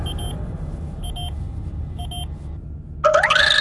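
Patient monitor beeping: a short double beep about once a second, three times, over a low hum. Near the end a louder pitched sound rises, holds and falls away.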